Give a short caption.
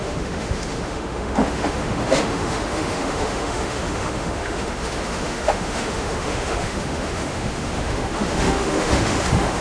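Sea water washing steadily.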